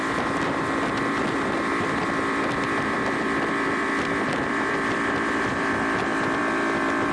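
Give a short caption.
V6 outboard motor running at a steady speed under load, towing a water skier. Its pitch and loudness hold even throughout.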